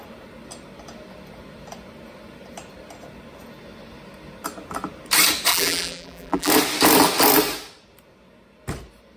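Cordless impact driver hammering the flywheel nut down onto the crankshaft of a Stihl blower engine, in several short loud bursts in the second half. Before them come a few light clicks of parts being handled.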